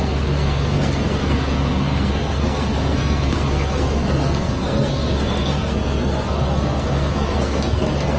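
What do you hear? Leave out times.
Steady outdoor city ambience: a constant low rumble with an even hiss over it.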